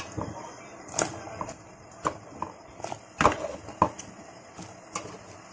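Chunks of raw jackfruit dropped one by one into an aluminium pot of water, making about a dozen irregular plops and splashes.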